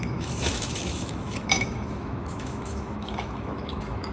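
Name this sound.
drinking glass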